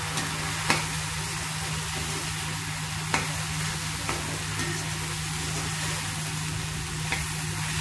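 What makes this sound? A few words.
frying pan stirring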